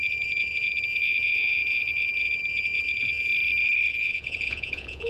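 Handheld radiation detectors held against radium-painted aircraft gauge dials, sounding a steady high-pitched tone with rapid clicks running through it. This is a high count rate from the radium luminous paint. About four seconds in, the tone breaks up into separate clicks and eases off.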